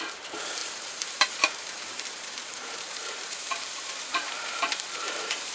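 Beef patties and bacon sizzling on a hot stainless-steel grill grate over charcoal, a faint steady hiss. A few light clicks of the metal spatula against the grate break through it.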